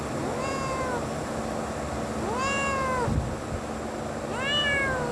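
Kitten meowing three times, about two seconds apart, each meow rising and then falling in pitch.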